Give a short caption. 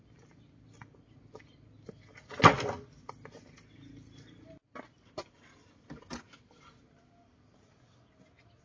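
Scattered knocks, clatter and rustling from hand work.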